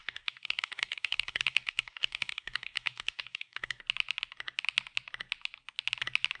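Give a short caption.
Fast, continuous typing on a Luminkey60 LX 60% mechanical keyboard with HMX Hyacinth V2U switches on a polypropylene plate in a dampened gummy O-ring mount, giving a clacky keystroke sound.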